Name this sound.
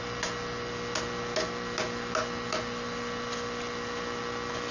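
tapping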